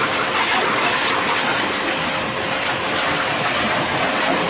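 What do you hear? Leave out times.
Hiroma pressure washer running steadily: a constant motor and pump hum under the hiss of its water jet spraying against a car's body panels.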